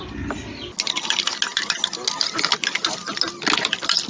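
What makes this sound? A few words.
spatula scraping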